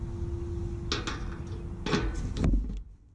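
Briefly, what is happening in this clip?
Cordless impact wrench on a long extension running down the bolt of a muffler band clamp.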